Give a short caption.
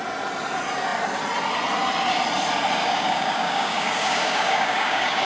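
Handheld propane torch burning with a steady roar as it scorches the surface of a chainsaw-carved wooden sculpture to darken and colour the wood.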